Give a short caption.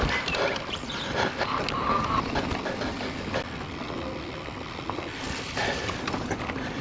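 E-bike motor whining steadily while riding over a dirt trail.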